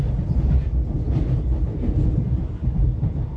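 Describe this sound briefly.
Alstom Movia R151 metro train running at speed, heard from inside the car: a steady low rumble of wheels on rail.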